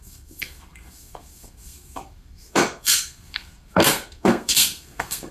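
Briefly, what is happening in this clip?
Mahjong tiles clacking as players draw and discard them during play.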